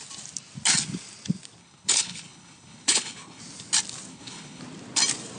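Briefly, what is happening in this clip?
A jimador's coa, a long-handled, round-bladed steel cutting tool, strikes an agave heart again and again, chopping off its leaves.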